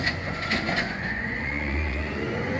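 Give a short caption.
Automated side-loader garbage truck pulling away.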